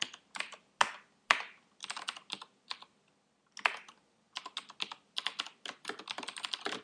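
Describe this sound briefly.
Typing on a computer keyboard.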